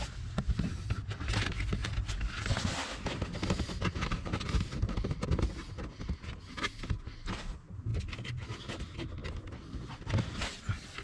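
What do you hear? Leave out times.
Handling noise of car wiring work: light rustling, scraping and small clicks as wires and plastic connectors are fitted under a car dashboard, with a couple of sharper ticks.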